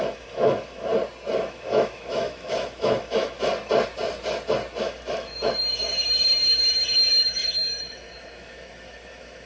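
Gauge 1 live-steam model of a DB BR 01.10 locomotive running on a roller stand: its exhaust chuffs at about two to three beats a second, quickening slightly. The beat stops about five and a half seconds in, and a steady hiss of escaping steam with a thin high tone follows for about two seconds before dying away.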